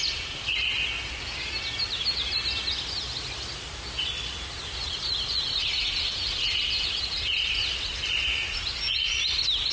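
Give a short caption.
Small forest birds calling, many short high notes in quick repeated phrases, over a steady low background rumble.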